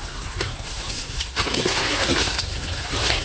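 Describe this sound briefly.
Shallow stream water splashing and trickling around a water buffalo as it is waded up to and washed, with irregular splashes throughout.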